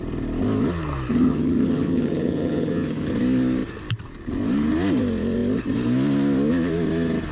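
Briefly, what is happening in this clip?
Freshly rebuilt single-cylinder two-stroke engine of a 2011 Yamaha YZ250 dirt bike, ridden on a trail.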